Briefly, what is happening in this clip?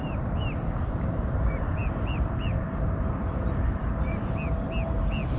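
A bird calling in runs of short, quickly repeated chirps over a steady low rumble.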